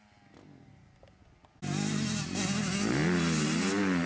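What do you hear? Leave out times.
Motocross dirt bike engines revving hard, the pitch rising and falling with throttle and gear changes through turns.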